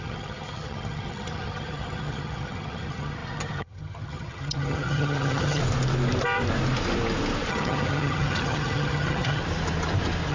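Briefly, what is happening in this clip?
Car driving on a road.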